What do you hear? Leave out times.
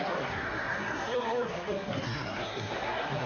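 Basketball game play on a gym's hardwood court: a ball bounced and dribbled, sneakers squeaking in short high chirps, and a steady hubbub of spectators' and players' voices filling the hall.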